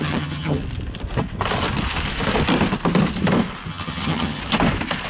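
Goats eating grain from a trough: a dense run of small crunching and clicking sounds from muzzles and feed against the trough, louder about one and a half to three and a half seconds in.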